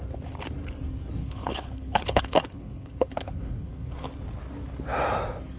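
Handling noise from uncovering a box among bark and debris. A quick cluster of sharp knocks and clicks comes about two seconds in, another click a second later, and a short scraping rustle about five seconds in.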